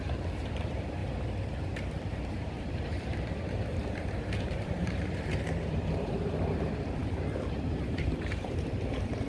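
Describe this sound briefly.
Steady low outdoor rumble with wind on the microphone. Inline skate wheels roll over paving tiles, with scattered sharp clicks as the skates strike the ground during slalom footwork.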